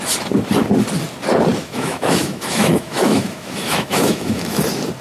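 Hands rubbing and squeezing close against the microphone as a mock shoulder massage: soft, repeated brushing swishes, about two a second.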